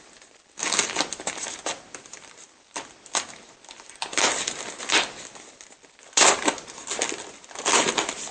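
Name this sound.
packaging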